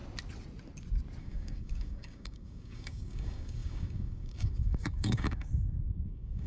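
Hands working a fishing rod and unhooking a small crappie: a scatter of sharp clicks and light metallic clinks, busiest and loudest about four and a half seconds in, over a low rumble.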